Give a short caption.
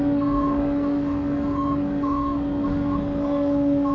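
Heavy construction equipment running with a steady whine.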